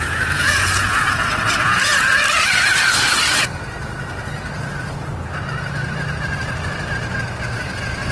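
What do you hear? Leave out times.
Motor and gears of a Costco Max Power RC rock crawler whining as it drives.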